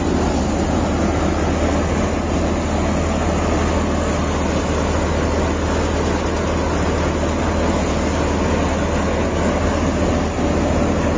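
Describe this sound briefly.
Prachi paddy thresher running steadily under load as paddy is fed in, a continuous mechanical drone with a constant low engine hum from the tractor driving it.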